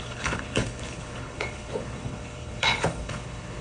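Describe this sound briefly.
A rice paddle stirring and scraping rice in a clay pot, turning up the crispy rice crust from the bottom: a few short scrapes and knocks against the pot.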